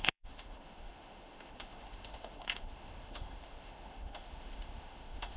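Wind buffeting the microphone in a low rumble, with irregular sharp clicks and taps scattered through it. The sound drops out completely for a split second under half a second in.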